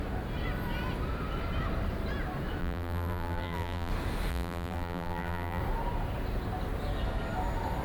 In the Park, Distant sound of school, Zoom H4n+ Soundman OKM II
New Taipei City, Taiwan, 28 June 2012, ~16:00